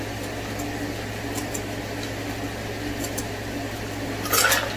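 A man drinking in long draws from a large glass jar, with faint swallowing over a steady low electrical hum. A short louder sound comes near the end.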